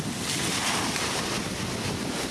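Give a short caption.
Steady wind rumbling on the microphone, mixed with waves washing up in the shallow surf.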